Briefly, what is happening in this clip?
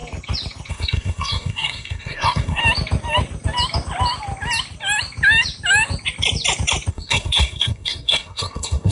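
Baby macaque giving many short, high-pitched squeaks and whimpering cries in scattered runs.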